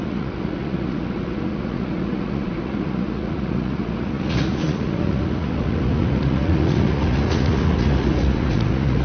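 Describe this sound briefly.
City transit bus heard from inside the passenger cabin.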